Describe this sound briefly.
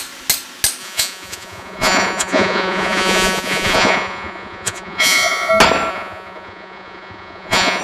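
Hand hammer striking a hot leaf-spring steel cleaver blank on an anvil.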